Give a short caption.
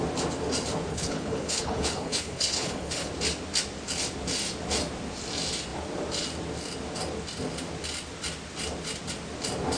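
RazoRock Black Hawk razor scraping through lathered stubble in runs of short, quick strokes, each pass a faint rasping scratch.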